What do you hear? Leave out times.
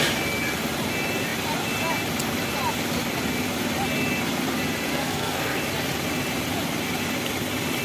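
Engines of army troop trucks running steadily.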